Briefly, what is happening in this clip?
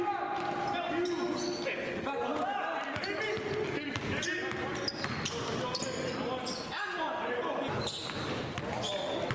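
Basketball game play in a large echoing gym: a ball dribbled and bouncing on the court floor, mixed with players' voices calling out.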